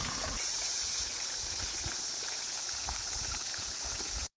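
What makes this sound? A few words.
noise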